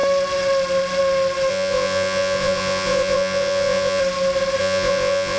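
Electric motor and propeller of an FPV model aircraft, heard close from its onboard camera: a steady whine holding nearly one pitch, with a hiss underneath.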